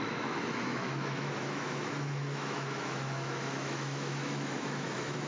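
Electric tram-train moving along the station tracks: a steady low electric hum over even rolling noise.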